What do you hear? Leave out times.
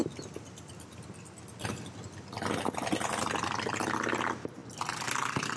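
Distant aerial fireworks going off: scattered dull pops and thuds.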